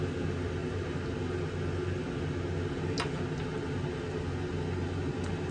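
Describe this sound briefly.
A steady machine hum, like a kitchen fan or motor, with a few faint light clicks of a spoon against a frying pan as meat filling is scooped out.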